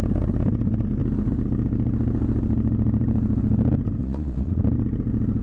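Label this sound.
motorcycle engine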